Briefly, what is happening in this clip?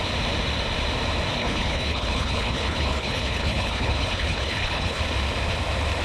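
Skydiving freefall wind rushing over a helmet-mounted camera's microphone: a loud, steady rush heaviest in the low end.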